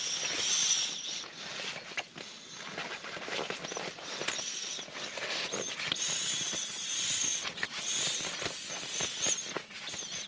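Crinkling and rustling of a foil-backed foam tent floor mat and an orange sleeping pad as the pad is rolled up and pressed down by hand. High-pitched frog calls come and go behind it.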